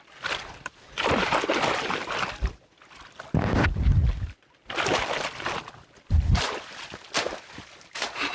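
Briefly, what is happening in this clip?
Muddy canal water splashing and sloshing as people wade through it and beat the surface with poles to drive fish toward a net. It goes in irregular bursts.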